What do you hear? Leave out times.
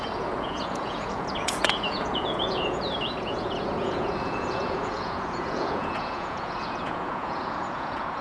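Birds chirping and twittering over a steady outdoor background hiss.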